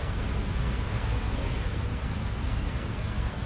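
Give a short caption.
Steady rush of wind and churning wake water on the open deck of a moving catamaran ferry, over the low, even rumble of its engines.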